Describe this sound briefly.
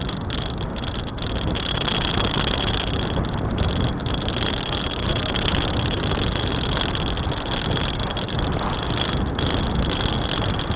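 Steady rush of wind and road noise from a moving car, heard on a small action camera's microphone, with a steady high whine over it.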